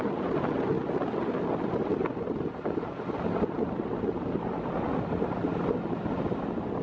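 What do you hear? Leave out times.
Wind buffeting the microphone on an open ferry deck: a steady, loud rushing noise, low and heavy, with no break.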